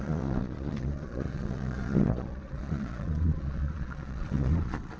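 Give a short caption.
Sur-Ron electric dirt bike being ridden along a dirt trail: wind buffeting the microphone over a low rumble from the tyres, with a few sharp knocks from bumps.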